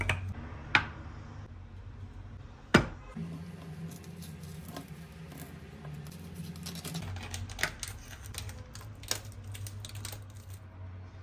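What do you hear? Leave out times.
Kitchen items being handled on a wooden cutting board: a glass jar, its lid and a plastic storage box set down and moved, giving scattered sharp knocks and clinks of glass and plastic.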